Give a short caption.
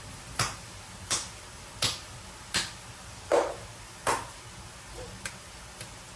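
A ball of minced pork being slapped from hand to hand to beat and compact it for a patty.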